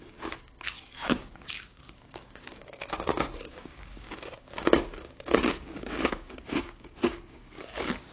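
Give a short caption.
Close-miked biting and chewing of humidifier freezer frost.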